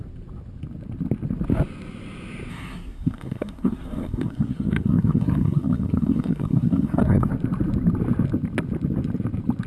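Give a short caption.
Muffled underwater sound recorded inside a camera's waterproof housing: a low churning of moving water with scattered knocks, and a couple of short hissing bursts of a scuba diver's exhaled bubbles.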